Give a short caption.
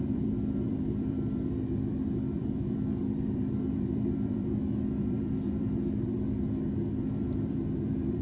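Steady drone of an Airbus A330's Rolls-Royce Trent 700 turbofan engines in flight, heard inside the cabin beside the wing, with a strong low hum and a faint higher steady tone above it.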